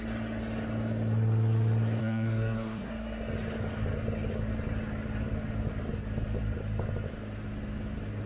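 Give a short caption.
Twin exhaust of a 1971 Opel Commodore A GS's 2.8-litre straight-six on the move, a steady-pitched drone.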